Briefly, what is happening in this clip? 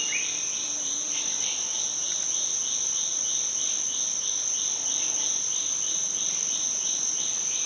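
Insects in the forest: one high, steady buzzing drone runs throughout.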